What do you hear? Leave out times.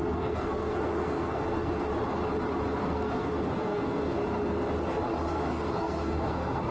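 Inside a moving Czech Railways class 814.2 RegioNova two-car diesel railcar: the steady running noise of its diesel engine and wheels on the rails, with a constant hum tone and occasional light clicks.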